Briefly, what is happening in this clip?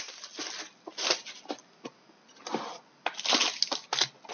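Trading-card packaging being handled and torn open: cardboard boxes and foil-wrapped packs, making irregular crinkles and short rips.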